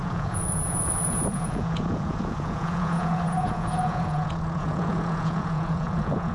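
A small vehicle's motor humming steadily at one even pitch as it rides along, over a rough rumble from the ride with a few light knocks.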